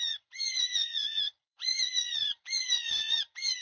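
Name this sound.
animal squeak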